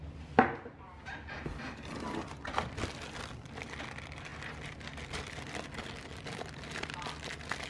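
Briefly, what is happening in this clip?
Clear plastic accessory bag crinkling and rustling as it is handled.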